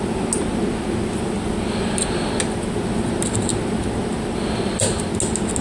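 Lock-picking tools clicking against the metal of a Magnum Atlantic cylinder lock: faint scattered ticks, then two sharper clicks about five seconds in.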